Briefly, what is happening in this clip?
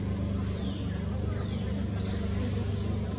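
Outdoor ambience: a steady low hum.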